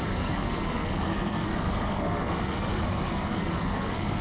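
Steady rushing noise of wind and churning wake from a moving cruise ship, unchanging, with no single event standing out.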